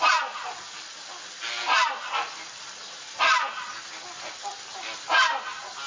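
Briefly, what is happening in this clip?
Rhinoceros hornbill calling.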